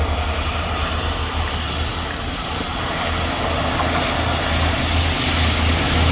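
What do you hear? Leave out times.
Diesel rail head treatment train approaching and passing close by.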